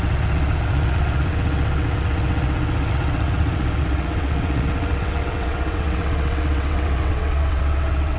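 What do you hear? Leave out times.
Diesel engine of a Terex AC100 mobile crane running steadily while the upper works slew round, heard from inside the operator's cab as a low drone with a faint higher tone.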